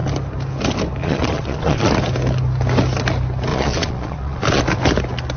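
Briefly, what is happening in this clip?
Plastic shopping bag rustling and crinkling as a pair of roller skates is pushed down into it.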